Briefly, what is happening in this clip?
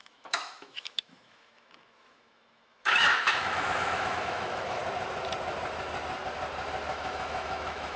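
A few faint clicks.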